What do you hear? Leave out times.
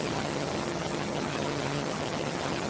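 Steady rush of river whitewater rapids churning over rocks.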